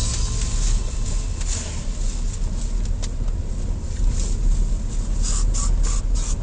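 Car cabin road noise while driving: a steady low rumble of engine and tyres heard from inside the car, with a few short hissy bursts from about five and a half seconds in.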